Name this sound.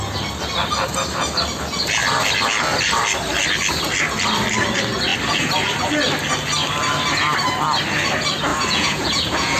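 waterfowl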